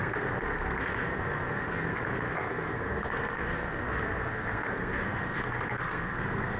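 Computer keyboard being typed on: irregular single keystrokes with pauses between them, and a quicker run of clicks about five and a half seconds in.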